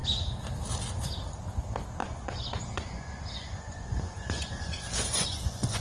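Chestnut horse walking on grass: soft hoof falls and a handful of faint sharp clicks, over a low steady rumble.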